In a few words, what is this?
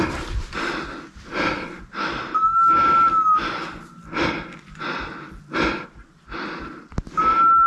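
breathing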